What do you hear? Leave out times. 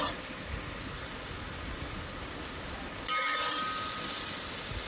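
Food sizzling in a hot wok: a steady frying hiss.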